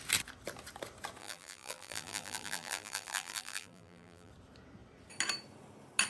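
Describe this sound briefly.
Kitchen food-prep sounds while handling sweet corn.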